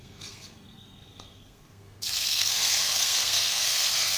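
Onion-garlic paste dropped into hot mustard oil in a kadhai, bursting into a loud, steady sizzle about two seconds in.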